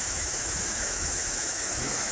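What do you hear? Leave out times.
Steady beach ambience: small waves washing onto the shore, with wind gusting on the microphone.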